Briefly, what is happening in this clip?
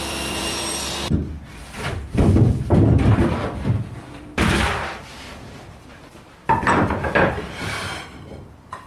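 A hand-held plunge router runs at full speed with a steady high whine.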